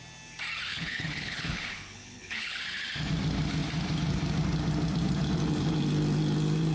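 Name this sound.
race car engine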